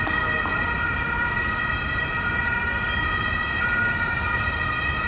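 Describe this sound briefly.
Ambulance siren sounding steadily throughout, over a low rumble.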